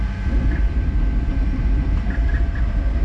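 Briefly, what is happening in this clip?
Creality K1C 3D printer running a high-speed print: a steady mechanical hum and low rumble from its motors and fans.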